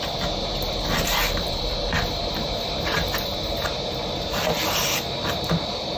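Kitchen knife slicing through raw chicken thigh and knocking on a wooden cutting board: a few faint, scattered cuts and taps.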